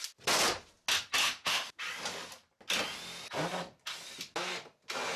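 Ryobi cordless drill/driver run in a series of short trigger bursts, its motor whirring up and stopping again about a dozen times while cabinet woodwork is unscrewed.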